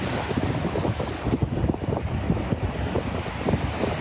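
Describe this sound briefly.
Strong wind buffeting the microphone with a heavy, rumbling roar, over surf washing onto the beach. The hiss of the waves swells up and fades several times.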